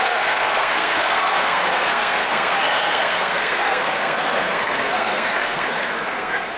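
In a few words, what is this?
crowd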